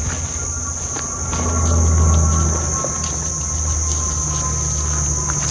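A steady, high-pitched chorus of insects droning without a break, with faint footsteps on a dirt path and a low rumble underneath that swells briefly about one and a half seconds in.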